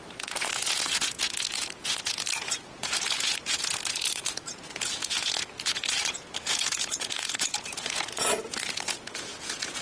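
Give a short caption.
A trading-card pack wrapper being torn open and crinkled by hand, in irregular bursts of crackling with a few sharp clicks.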